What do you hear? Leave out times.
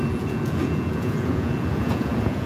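Amtrak California bilevel passenger train at the platform.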